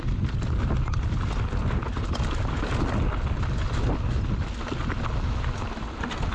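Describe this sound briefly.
Wind buffeting the microphone over the rumble of mountain-bike tyres on a rough dirt track, with many small clicks and rattles from the bike.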